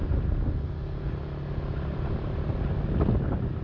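Motor vehicle engine running steadily while travelling along a road, with a dense low rumble of road and wind noise.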